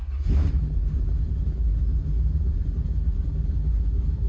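Small-block Chevy V8 with Holley Sniper EFI fires up on a cold start with no foot on the throttle, flares briefly about half a second in, then settles into a steady, loud rumbling idle around 800 rpm, heard from inside the cabin.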